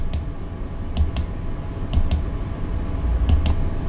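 Computer mouse clicking four times about a second apart, each a quick press-and-release double click, stepping a chart's bar replay forward one candle at a time.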